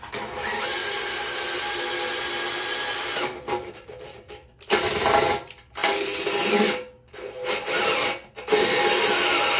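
Electric drill boring a hole through the wall of an aluminium engine oil pan. It runs steadily for about three seconds, stops, runs in three short spurts, then runs steadily again near the end.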